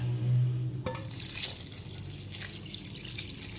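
A mug of water poured into a cooking pot onto chicken and soaked lentils. The splashing pour starts about half a second in and cuts off suddenly near the end.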